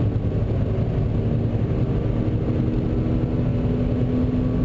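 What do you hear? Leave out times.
Nissan GT-R's twin-turbo V6 heard from inside the car, pulling hard through the gears on a long straight.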